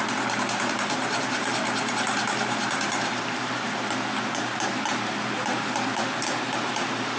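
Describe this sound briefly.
Fish simmering in a bubbling sauce in an aluminium saucepan on a gas burner, with the metal spoon clinking against the pan again and again as the sauce is spooned over the fish.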